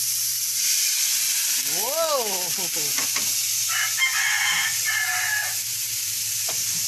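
Ground pork sizzling as it sautés in two frying pans, a steady hiss throughout, with a few light clicks. A rooster crows about one and a half seconds in, and a higher crow follows around the middle.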